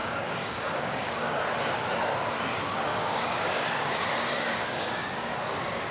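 Several electric RC off-road buggies racing, their motors giving high whines that rise and fall as they speed up and slow down, over a steady hiss.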